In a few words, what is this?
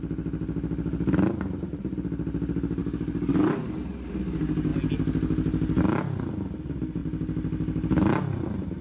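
motorcycle exhaust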